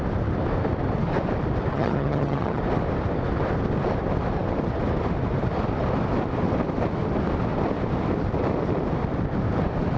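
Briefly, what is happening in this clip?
Steady wind noise on the microphone of a GoPro mounted on a moving car, mixed with road noise from driving at speed.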